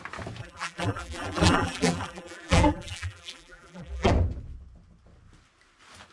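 A series of heavy thuds with scraping noise between them: three loud ones in the first half, then a few faint clicks and knocks.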